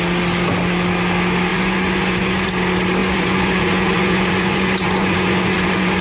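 Truck engine and road noise heard from inside the moving cab: a steady, even hum with a constant rushing noise and a few light clicks and rattles.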